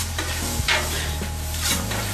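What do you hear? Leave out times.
Vegetables and scallops sizzling on a hot steel flat-top griddle while a metal spatula and fork chop, toss and scrape against the plate.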